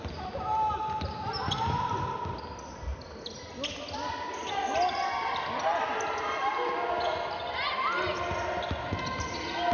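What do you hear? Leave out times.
People's voices in a large, echoing sports hall during a basketball game, with a basketball bouncing on the wooden court.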